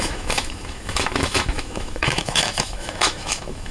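Clear plastic disc case and paper inserts being handled: irregular light clicks and rustles, with a few sharper plastic clicks in the second half.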